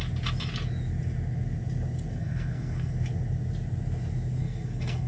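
Truck engine running, heard from inside the cab as a steady low drone.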